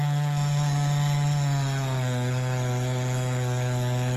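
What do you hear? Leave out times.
Huztl MS660-clone two-stroke chainsaw running flat out as it mills a big cherry log lengthwise, the engine note sagging briefly under load several times.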